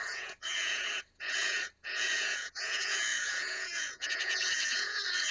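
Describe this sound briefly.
Hooded crows giving loud, harsh calls while two of them fight on the ground, perhaps over territory.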